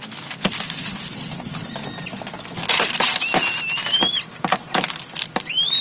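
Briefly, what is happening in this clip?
Plastic grocery bags and packages crinkling and rustling as shopping is unpacked and set down, with small knocks.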